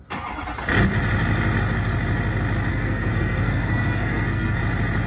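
Straight-piped 6.6 L LBZ Duramax V8 turbodiesel of a 2007 Chevrolet Silverado 2500HD. It starts up about a second in and settles into a steady, loud idle.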